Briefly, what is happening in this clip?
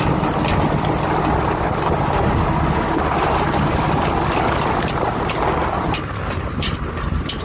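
Chevy Silverado 3500 dump truck driving slowly over a gravel road, heard from inside the cab: the engine running, with scattered clicks and crunches of gravel under the tires.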